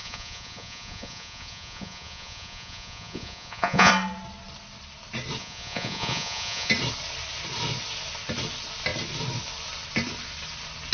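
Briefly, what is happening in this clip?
Chopped potatoes and ivy gourd frying in hot oil in a kadhai, sizzling steadily.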